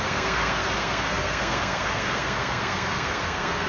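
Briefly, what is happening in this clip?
Steady road traffic noise from a busy multi-lane avenue, with motor scooters and cars passing continuously.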